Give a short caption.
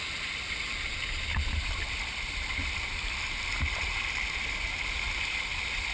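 Shallow stream running over rocks, a steady rushing. Irregular low thumps and splashes from feet wading through the water.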